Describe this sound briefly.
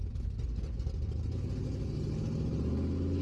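Chevrolet C10 pickup's engine running under the hood at low speed with a steady low drone.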